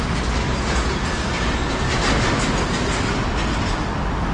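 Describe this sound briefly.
Steady city traffic noise, a dense low rumble with no breaks, from the roads on and beneath the elevated decks.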